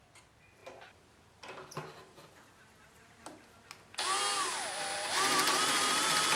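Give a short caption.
Power drill with a 10 mm twist bit boring into a wooden block.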